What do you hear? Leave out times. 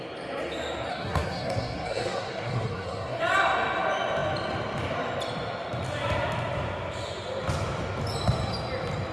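Indoor volleyball play in a large gym hall: sharp hits of the ball and bounces on the hardwood floor, with players' shouted calls in bursts, all echoing in the hall.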